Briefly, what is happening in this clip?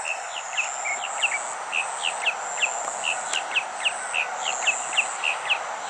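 Outdoor ambience: insects buzzing in a high, pulsing drone over a faint steady hiss. A bird gives scattered sharp chips.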